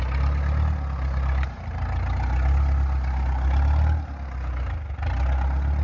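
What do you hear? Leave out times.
Engine of a tracked rice-sack carrier running loud under load as it crawls over rough ground, its pitch rising and falling with the throttle.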